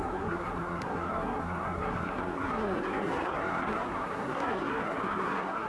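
V-1 flying bomb's Argus pulse-jet engine giving a steady, dull drone, fading out at the very end.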